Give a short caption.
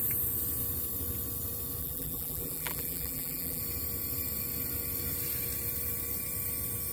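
Refrigerator compressor running with a steady hum while R-134a refrigerant is charged into the system through the low-side service valve, with a few faint ticks.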